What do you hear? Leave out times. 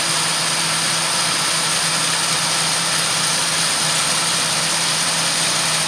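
John Deere W550 combine harvester and a John Deere tractor with grain trailer running side by side while the combine unloads on the move.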